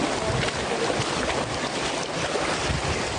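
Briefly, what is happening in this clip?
Boots splashing through a shallow, rocky stream over the steady rush of flowing water, with wind buffeting the microphone.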